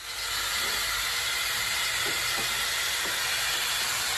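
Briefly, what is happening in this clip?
Cutoff tool's abrasive wheel grinding through a metal gutter.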